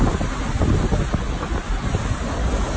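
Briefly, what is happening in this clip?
Hurricane-force wind blowing hard and buffeting the phone's microphone in uneven gusts.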